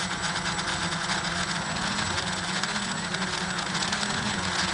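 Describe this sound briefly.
Walkera QR X350 quadcopter's electric motors and propellers buzzing steadily as it holds position in GPS hover hold.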